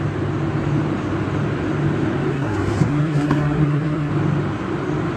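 A steady low mechanical hum with a pitched drone that fades in and out, and a brief faint rustle about two and a half seconds in.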